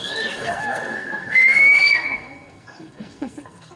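Audience whistling and whooping: one long, high whistle that steps up in pitch and gets loudest about one and a half seconds in, then stops about halfway through, leaving only faint scattered noises in the hall.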